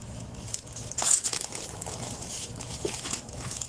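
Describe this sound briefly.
Clear plastic shrink-wrap on a small cardboard product box being torn and peeled off, with irregular crinkling and tearing.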